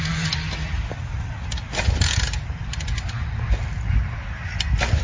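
Wind rumbling on the microphone, with the faint steady note of a distant Honda CR125 two-stroke dirt bike engine that fades out within the first second.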